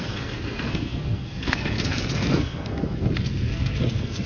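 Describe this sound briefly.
Wind noise on the microphone over the rumble of a mountain bike rolling fast down a dirt trail, with scattered clicks and rattles from the bike.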